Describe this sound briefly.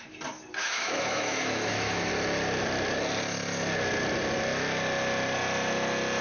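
Cordless reciprocating saw running steadily as its blade cuts into a wooden board inside the shower-valve wall opening, deepening the space for the faucet body.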